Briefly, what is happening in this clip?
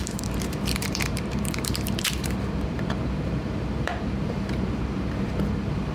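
Crinkling and crackling of a plastic film being peeled off the side of a paper soy milk carton.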